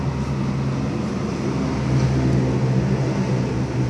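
Steady low mechanical hum with an even hiss, swelling slightly about halfway through.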